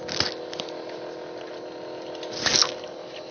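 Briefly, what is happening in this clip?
Handling noise from a hand-held phone: scattered rustles and scrapes over a steady low hum.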